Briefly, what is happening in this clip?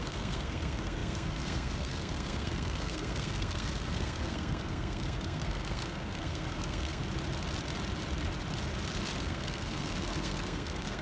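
Heavy rain falling on a car's roof and windshield, mixed with the tyres on the wet road and the car's running, heard steadily from inside the cabin.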